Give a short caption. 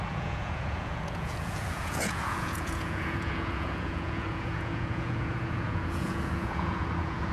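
Steady low rumble of traffic and vehicles around a busy car park.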